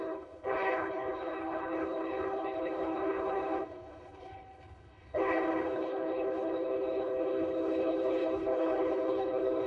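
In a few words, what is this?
train horn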